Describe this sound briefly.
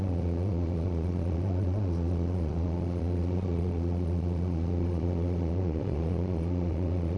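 Cessna 208B Caravan's Pratt & Whitney PT6A turboprop and propeller running steadily in flight, heard from inside the cockpit as a loud, even low drone.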